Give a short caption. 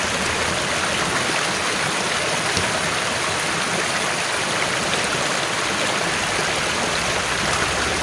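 Water rushing steadily down a small, fast-flowing ditch.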